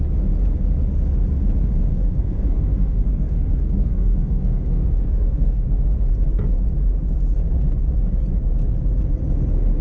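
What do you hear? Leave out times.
Steady low rumble of a vehicle's engine and tyres driving slowly on a paved road.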